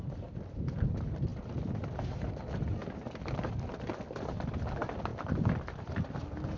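Herd of Holstein-Friesian dairy cows walking out across a concrete yard, many hooves clattering in an irregular stream of knocks and clicks.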